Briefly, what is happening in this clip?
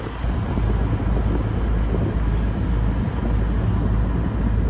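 River boat under way.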